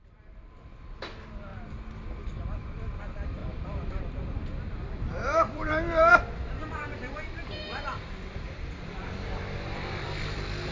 Walking in the small streets, Binaural recordings, Zoom H6+ Soundman OKM II
Huangpu, Shanghai, China